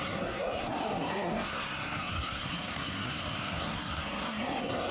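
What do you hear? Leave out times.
Young cattle licking and slurping at the top of a plastic tub, their tongues rasping in repeated bouts.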